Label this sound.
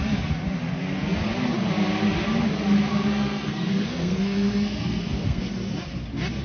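dirt bike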